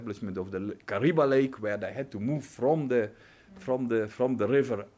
Jos describes the remoteness of Binga, it's non-connection to the rest of the country while he worked there; but things have moved on...
The entire interview with Jos Martens is archived here: